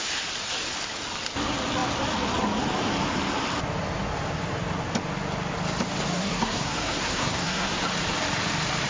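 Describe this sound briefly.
Hot oil and paste sizzling in a large wok, stirred with a metal spatula.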